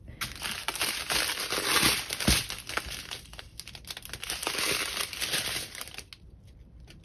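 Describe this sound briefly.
Small clear plastic bags of resin diamond-painting drills crinkling as they are handled and shuffled, with two short pauses.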